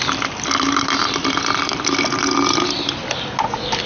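Warm water poured onto yeast in a small container, splashing and trickling for about three seconds, then a single sharp knock a little after three and a half seconds.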